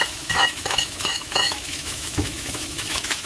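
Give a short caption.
Beaten egg sizzling in hot oil in a wok.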